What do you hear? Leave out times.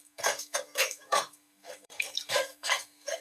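Metal spoon scraping and knocking in a stainless steel mesh strainer, pressing blended apple, ginger and celery pulp to squeeze the juice through.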